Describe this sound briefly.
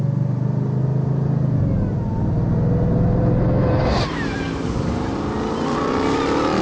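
Ram 1500 TRX's supercharged 6.2-litre V8 revving hard off-road, its pitch climbing and dropping again and again with throttle and gear changes. Several clips are cut together, so the sound changes abruptly a few times.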